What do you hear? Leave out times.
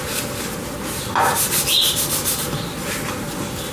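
Paper towel rubbed briskly over a painted glass bottle, buffing it to a shine.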